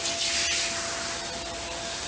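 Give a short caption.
Garden-hose spray nozzle hissing as water sprays onto a dog's wet coat.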